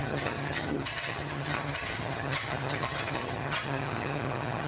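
Diesel engine of a Mizushima Rinkai Railway MRT300 railcar idling while the train stands still: a steady low hum. A few light knocks and clicks sound over it in the first four seconds.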